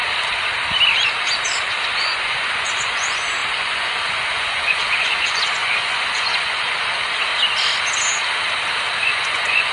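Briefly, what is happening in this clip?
Outdoor ambience.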